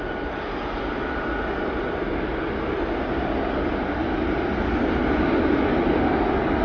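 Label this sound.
airliner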